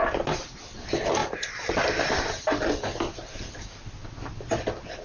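Scissors snipping at a toy's packaging box: a few sharp cuts in the first second and a half, then a longer rustle of the box about two to three seconds in, and a few faint clicks after.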